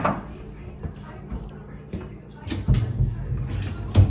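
Dishes clinking as clean dishes are put away from an open dishwasher into the cabinets: faint scattered clinks, with a short louder clatter about three seconds in.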